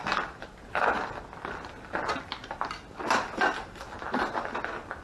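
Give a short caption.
Footsteps crunching and scraping over rubble and broken debris on a floor, with irregular clicks and clatters and one sharper knock late on.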